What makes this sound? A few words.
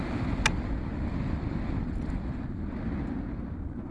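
mountain bike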